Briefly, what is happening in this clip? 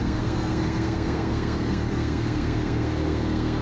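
Quad bike engine running steadily while riding along a dirt road.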